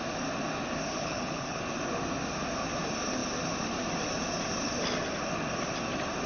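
Metre-gauge steam locomotive standing at rest with steam hissing steadily out of it, swelling slightly partway through.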